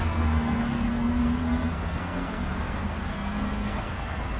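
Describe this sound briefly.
Road traffic: a steady rumble of car engines and tyres.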